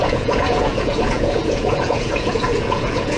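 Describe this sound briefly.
A tortilla deep-frying in a pot of hot oil, the oil sizzling and bubbling steadily with fine crackles.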